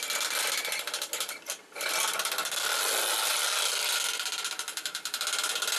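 Clockwork spring motor of a Mettoy tinplate toy train running, a fast whirring rattle of gears against the tin track base, with a brief break about one and a half seconds in.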